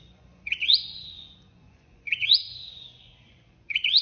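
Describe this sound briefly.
Caged sâu đầu đỏ (rufous-headed tailorbird) calling.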